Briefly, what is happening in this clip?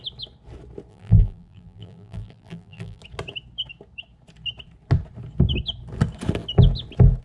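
Three-week-old chicks pecking at food in a ceramic bowl: irregular sharp taps of their beaks on the bowl.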